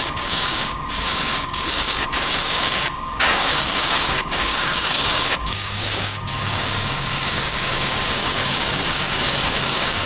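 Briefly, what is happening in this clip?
Airbrush spraying paint in a hiss.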